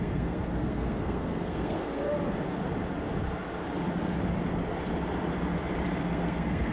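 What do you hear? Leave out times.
Steady city street traffic: cars and trucks running along the road with a continuous engine and tyre rumble.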